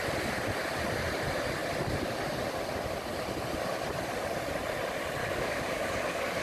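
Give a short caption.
Surf on a beach: small waves breaking and washing ashore in choppy water, a steady rushing noise.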